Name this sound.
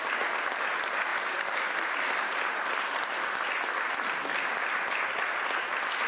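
audience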